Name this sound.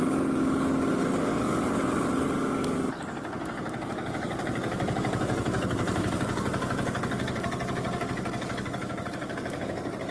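auto rickshaw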